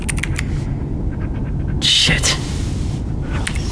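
Computer power button clicked several times in quick succession with no response, then pressed again near the end: the computer has no power.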